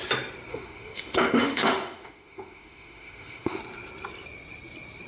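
Metal spoon and chopsticks clinking against ceramic bowls and plates: a couple of sharp clinks at the start and a quick cluster between one and two seconds in, then only a few faint taps.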